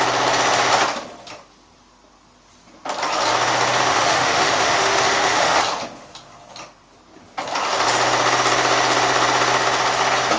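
Electric domestic sewing machine stitching a seam through quilt fabric in three runs, each stopping abruptly: about a second in, about five and a half seconds in, and near the end, with short quiet pauses between runs.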